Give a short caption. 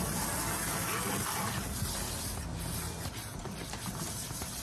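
Garden hose spray nozzle spraying water onto a soaked dog's coat, with the runoff splashing into a plastic kiddie pool.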